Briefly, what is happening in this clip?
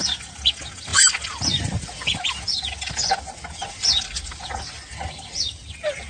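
A brood of ducklings peeping as they forage: many short, high cheeps scattered throughout.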